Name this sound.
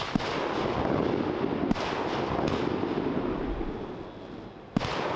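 fireworks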